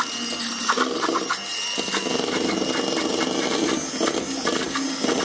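Electric hand mixer running, its twin beaters whisking egg yolks into whipped egg whites and sugar in a stainless steel bowl: a steady motor whir with a few light clicks in the first couple of seconds.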